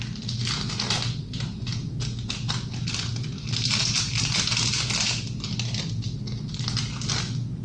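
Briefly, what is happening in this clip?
Indomie seasoning sachets being torn open and squeezed by hand: repeated short crinkling and rustling of the thin packets, over a low steady hum.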